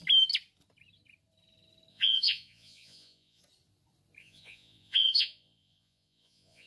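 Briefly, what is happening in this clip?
A caged red-headed prenjak, a tailorbird, calling.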